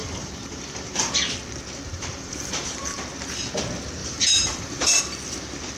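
Kitchen scissors and metal tongs cutting braised pork stomach over a stainless steel pot: light snips and clicks, then two sharp metallic clinks with a brief ring about four and five seconds in.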